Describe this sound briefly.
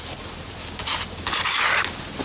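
Sewing thread drawn by hand through fabric.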